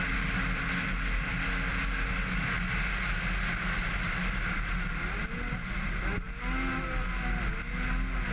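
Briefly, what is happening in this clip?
Arctic Cat 8000 XF High Country Limited snowmobile, an 800cc two-stroke twin, running hard at speed.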